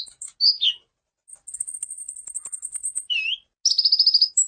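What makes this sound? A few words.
sunbird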